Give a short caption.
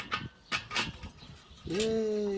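Light metal clicks and taps as the ash sweep handle and rod are worked into the bottom of a Weber kettle grill's bowl.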